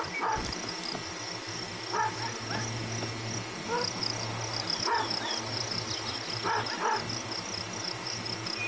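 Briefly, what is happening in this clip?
Insects chirping in a fast, even pulse.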